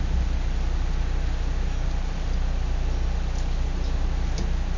Soundscapes > Urban
20250906 0652 Gergueil mic on Est gutter of Church
Subject : Gergueil's church bells and ambience. Date YMD : 2025 September 06, 06h52 Location : Gergueil 21410 Bourgogne-Franche-Comté Côte-d'Or France. Hardware : DJI Mic 3 magnetically mounted on a side gutter on the east of church. Weather : Not far from raining, maybe even did when I got the mic. Processing : Trimmed and normalised in Audacity. Notes : The "noise" (as in white noise) you hear with the bells isn't saturation, it's some kind of rope mechanism / motor pulling the bells from the inside.
2025, 21410, bell, bells, Bourgogne-Franche-Comte, Chuch, church, Cote-dor, country-side, ding, DJI, DJI-mic3, field-recording, France, Gergueil, light-rain, Mic3, Morning, ring, ringing, September, village